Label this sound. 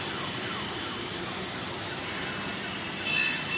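street traffic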